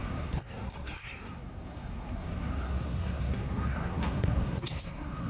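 Kemade, a small flowerpecker, giving short, sharp, high-pitched chirps: three quick calls about half a second in and a fast cluster near the end.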